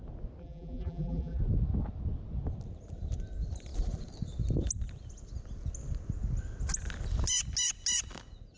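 A bird calls three times in quick succession, loud, near the end, after a couple of short high notes earlier on, over a steady low noise.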